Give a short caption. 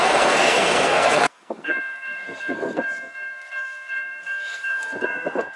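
Loaded covered hopper cars of a freight train rolling past close by.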